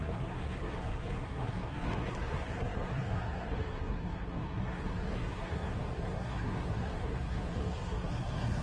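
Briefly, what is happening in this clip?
Steady rush of wind on the microphone with a low road rumble, from a racing bicycle riding at speed.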